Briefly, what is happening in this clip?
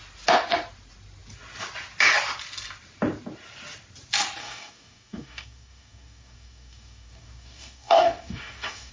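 A wooden stick knocking and scraping against a metal heart-shaped mold while a seed-and-nut mix is packed into it.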